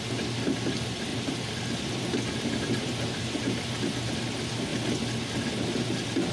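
Rain falling during a thunderstorm, with irregular drops pattering close by, over a low steady hum. No thunder stands out.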